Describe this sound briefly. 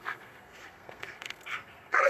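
Dog barking.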